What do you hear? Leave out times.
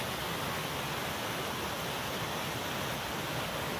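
A large fountain's water jets splashing and falling into the basin, a steady loud rushing hiss with no change throughout.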